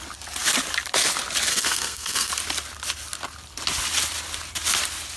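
Plastic bags and dry litter rustling and crackling as a stick pokes and rakes through a pile of trash, in irregular bursts with a few sharper crackles.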